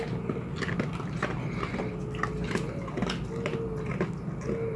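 Dogs chewing dry kibble: faint, irregular crunches and clicks.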